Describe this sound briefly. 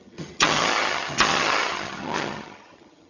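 Pneumatic finish nailer firing nails through timber packing blocks into a wall stud.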